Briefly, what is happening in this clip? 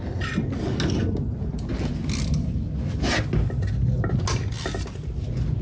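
Metal hand tools clinking and scraping.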